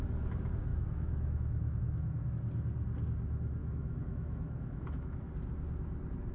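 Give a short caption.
Steady low drone of the fishing vessel's engine machinery running, heard inside the boat's accommodation, with a few faint clicks.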